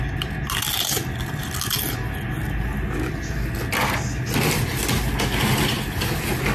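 Thin, crispy tortilla chips crunching as they are bitten and chewed: a few separate sharp crunches, then a run of smaller crackles in the second half.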